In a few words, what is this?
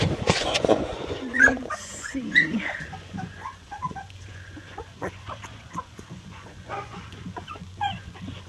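puppy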